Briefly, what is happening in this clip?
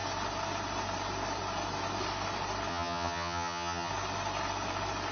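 Steady, unchanging hum and whir of a 50 W CO2 RF laser marking machine running while it marks wood.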